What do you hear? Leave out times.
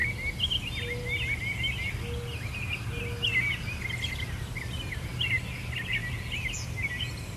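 Many small birds chirping and trilling continuously in a woodland chorus, over a steady low hum.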